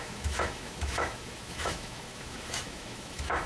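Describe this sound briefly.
Kitchen knife cutting Korean radish (mu) into sticks on a plastic cutting board.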